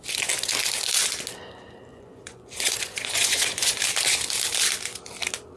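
Small plastic bags of diamond painting drills crinkling and rustling as they are handled, in two bouts with a short pause between.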